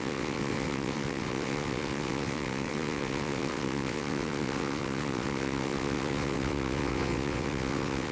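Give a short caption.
Fast, shallow river water rushing steadily over white-water riffles, a constant even rushing noise.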